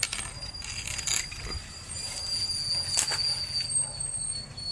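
Irregular light clicks and scuffs of a Belgian Malinois's paws and claws on concrete, over a steady thin high-pitched tone.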